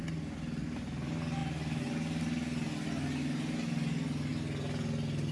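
An engine running steadily at an even speed: a loud, unchanging low hum.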